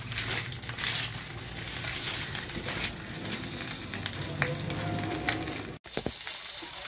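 Fish wrapped in banana leaf sizzling in a wok over a wood-fired clay stove, with the fire crackling in many short pops. The pan is uncovered and the fish is being left to cook through. The sound drops out for an instant about five and a half seconds in.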